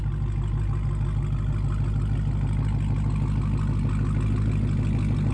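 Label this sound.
car exhaust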